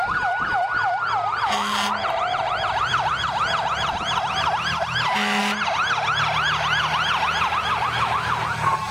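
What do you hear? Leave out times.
Several emergency-vehicle sirens sounding at once from passing fire trucks and an ambulance.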